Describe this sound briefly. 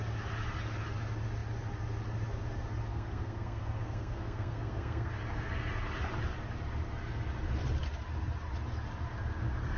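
Cab interior of an International semi truck with a MaxxForce 13 diesel cruising at highway speed: a steady low engine drone mixed with road and tyre noise.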